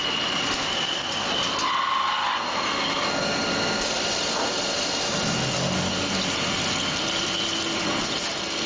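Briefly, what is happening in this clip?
CNC drilling center's spindle driving a drill into a metal plate under a coolant flood: a steady high whine over the hiss and splash of coolant.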